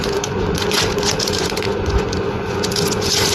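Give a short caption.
Clear plastic wrapper crinkling on and off as a nail file is slid out of it, with a few sharper crackles.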